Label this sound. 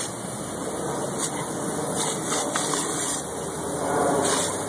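sprinkler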